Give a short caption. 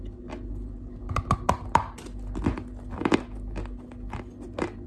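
Close-miked chewing and crunching of a mouthful of chalk block.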